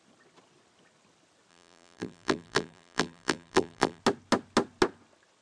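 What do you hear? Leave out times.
Hammer blows on timber boards.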